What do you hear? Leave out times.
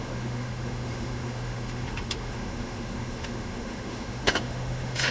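BMW 135i's N54 twin-turbo inline-six running at a steady pitch over tyre and road noise while driving.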